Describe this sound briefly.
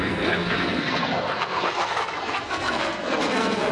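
F-22 Raptor's twin Pratt & Whitney F119 jet engines passing overhead.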